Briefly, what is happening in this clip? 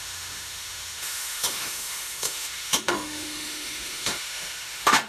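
Chicken pieces frying in oil in a metal wok, a steady sizzle.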